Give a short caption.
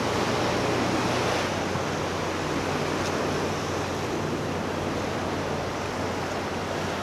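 Choppy sea waves washing and splashing, a steady rush of water noise, with wind buffeting the microphone.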